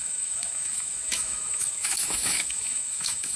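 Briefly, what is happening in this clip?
Split, charred pieces of wood being laid across a smoking earth-oven pit, knocking and clattering against each other in scattered bursts, with a thin steady high tone underneath.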